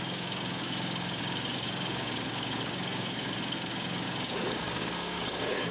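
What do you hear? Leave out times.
Yamaha Jog scooter's 50 cc two-stroke engine running at idle, on test to see whether it holds tickover on its own with its carburettor screws freshly adjusted.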